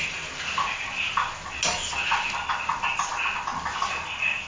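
Metal spatula scraping and tapping against a metal wok while stirring pieces of duck, a run of light ticks and clinks with one sharper clink about two seconds in.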